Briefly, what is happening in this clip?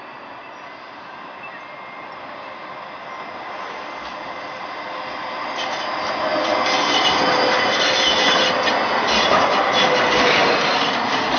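A red Tatra tram running past on street track.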